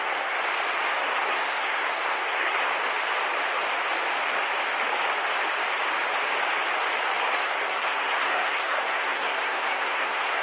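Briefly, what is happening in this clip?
River water flowing, a steady, even rush.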